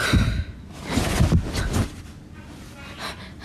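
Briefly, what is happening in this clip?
A person's breathy gasps mixed with a few sharp thumps as he scrambles out of bed in a hurry.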